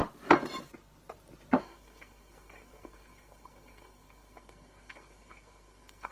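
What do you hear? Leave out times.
A person biting into and chewing a mouthful of bacon cheeseburger pizza: faint, irregular chewing sounds.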